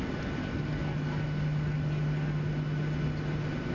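Steady cabin noise inside a Boeing 737 taxiing after landing: the jet engines running at low thrust with a constant low hum under a wash of noise.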